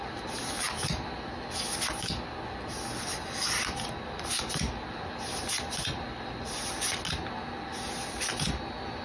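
One Piece Card Game trading cards being slid off a stack one at a time, each card giving a quiet snap, about once a second and often in quick pairs.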